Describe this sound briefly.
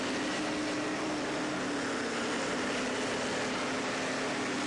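Diesel engine of a Caterpillar 777 off-highway haul truck running as it drives across the quarry floor, its pitch rising and falling with the throttle and a steady higher whine on top.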